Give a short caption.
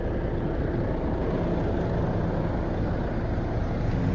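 Road traffic: a motor vehicle's engine running close by, with a steady low rumble.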